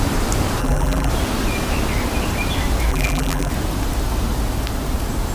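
Steady outdoor rushing noise with a strong low rumble, and a few faint, short bird chirps about one and a half to three seconds in; a single sharp tick near the end.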